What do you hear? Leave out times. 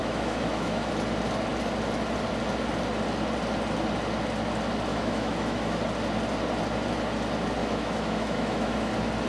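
Steady hum and hiss of room background noise.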